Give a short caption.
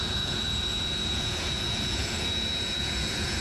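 Turbofan engines of Air Self-Defense Force jet trainers (T-4 or T-400) running steadily: a continuous jet roar with a high, steady whine over it that neither rises nor fades.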